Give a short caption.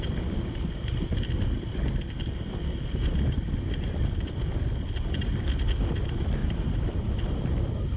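Wind rushing over the microphone while riding a bicycle.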